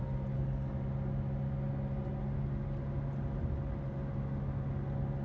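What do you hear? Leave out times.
Car engine and road noise heard from inside the cabin while driving.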